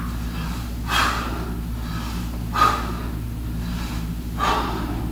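A man breathing hard while doing bodyweight squats, with a short sharp breath on each rep, about every one and a half seconds.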